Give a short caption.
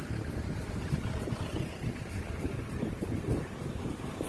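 Traffic heard close up from a car in slow-moving traffic.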